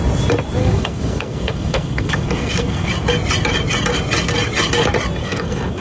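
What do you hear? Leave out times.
A metal spatula stirs and scrapes through a large iron pan of sizzling fat.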